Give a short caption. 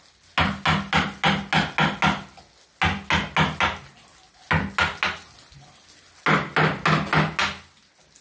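Mallet driving a carving chisel into a slab of jackfruit wood.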